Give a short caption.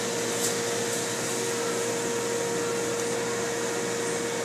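EZTrim Drone trimming machine running: its motor spins the arm round the slotted bowl with a steady whir, an even pitched hum over an airy rush, unchanging throughout.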